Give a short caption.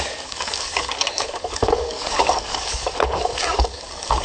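Mountain bike ridden over a forest trail covered in dry leaves and twigs: continuous tyre crunching with many small knocks and rattles from the bike on the rough ground, over a steady low rumble.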